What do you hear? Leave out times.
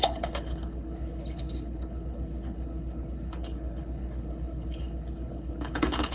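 A steady low hum with a few short clicks as skewers of candied strawberries are handled on a wire rack.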